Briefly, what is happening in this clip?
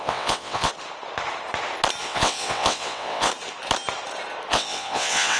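A SIG P320-pattern pistol fitted with a Grey Guns Lockwood slide kit, fired in a rapid competition string of about twenty shots at an uneven pace, in quick pairs with short pauses as the shooter moves between targets. Metallic clangs of hits on steel targets come through between the shots.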